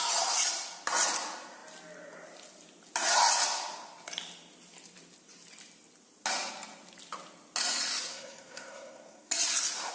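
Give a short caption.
A spatula scraping and stirring chunks of marinated chicken in a heavy iron wok.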